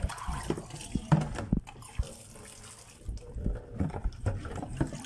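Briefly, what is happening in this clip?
Water splashing over live crabs in an aluminium basin as they are washed, with many sharp clicks and knocks of shells and legs against the metal.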